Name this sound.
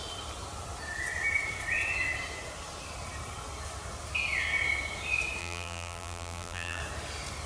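bird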